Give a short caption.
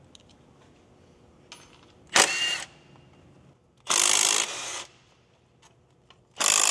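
Workshop tool sounds. First come three short loud bursts of a power tool.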